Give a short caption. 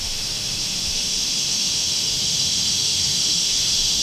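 Steady high-pitched chorus of insects, like crickets or cicadas trilling.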